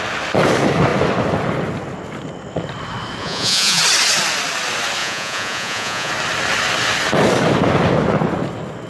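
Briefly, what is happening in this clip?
ATLAS 1700 sky rockets firing, two in turn.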